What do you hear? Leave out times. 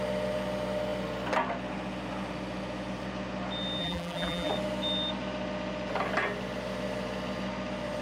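Yanmar mini excavator's diesel engine idling.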